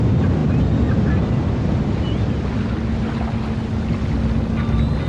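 Low wind rumble on the microphone on an open ship's deck, with a faint low hum through the middle and a few short high chirps near the end.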